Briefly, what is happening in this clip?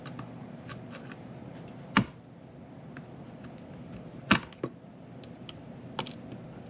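Scattered sharp metal clicks and taps of needle-nose pliers against the pump's metal motor housing and rusted screw stubs.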